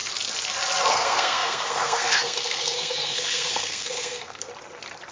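Water rushing and splashing through the cooling-water passage of a 1992 Johnson 48 hp two-stroke outboard, flushed to check that the passage is clear. The flow grows stronger about half a second in and stops about four seconds in.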